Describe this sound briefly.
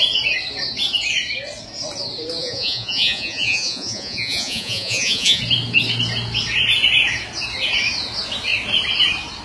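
Caged red-whiskered bulbuls (jambul) singing: many quick, overlapping chirps and warbled phrases, dense and continuous, over a faint low hum and background murmur.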